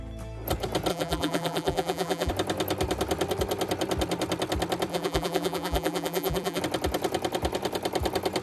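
Domestic sewing machine stitching steadily at a fast, even pace during free-motion quilting, each needle stroke and hop of the hopping foot making a sharp tap. The stitching starts about half a second in.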